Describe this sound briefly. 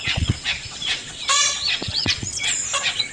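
A mix of bird calls: many short high chirps and sweeping whistles with scattered sharp clicks.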